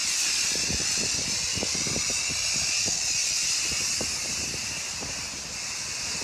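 Self-service car wash high-pressure foam lance spraying foam: a steady, loud hiss with irregular soft knocks underneath.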